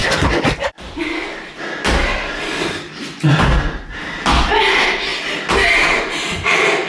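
Rapid thuds of feet landing on a wooden floor from jumping burpees for about a second, then heavy exertion breathing, with hard exhales about once a second as the exercise goes on.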